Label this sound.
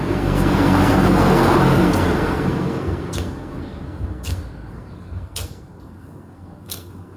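vehicle; noodle slurping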